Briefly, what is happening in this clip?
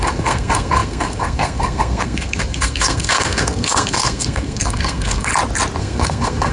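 A lop rabbit chewing raw cucumber: a quiet, fast run of small crunching bites.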